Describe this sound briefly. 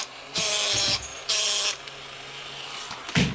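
Motorized plush toy duck running.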